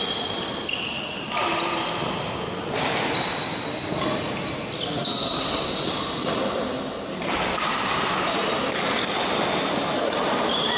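Badminton rally: sharp racket strikes on the shuttlecock every second or two, with sneakers squeaking briefly on the court floor, echoing in a large hall.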